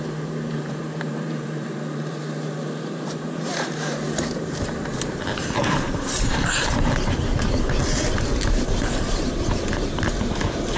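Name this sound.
motor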